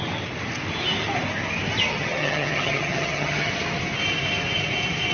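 Steady low rumbling hum of outdoor background noise, with a faint high steady tone coming in about four seconds in.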